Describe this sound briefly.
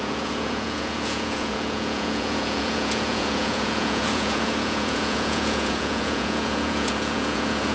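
Bandit wood chipper and Kobelco excavator diesel engines running steadily, with the chipper loudly chewing through wood fed in by the grab in three spells.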